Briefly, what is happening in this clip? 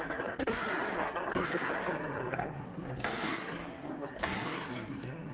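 Film battle gunfire.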